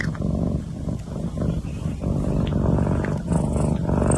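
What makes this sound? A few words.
cat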